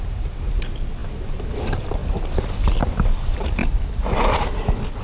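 Scattered small clicks and scuffs of a climber's hands and gear against the rock, picked up close by a head-mounted camera, with a short burst of breath about four and a half seconds in.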